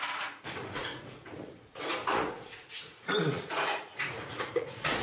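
Table knife scraping and clinking against a plate while peanut butter is spread on an omelette: a run of irregular scrapes and taps.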